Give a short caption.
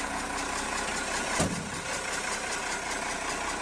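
The Cummins 6CTA8.3 six-cylinder turbo diesel of a 1991 M932A2 6x6 military tractor truck idling steadily.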